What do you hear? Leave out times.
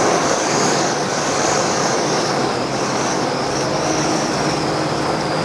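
A 1970 Pontiac GTO cruising, heard from inside the cabin: a steady mix of engine and road noise with a faint high whine over it.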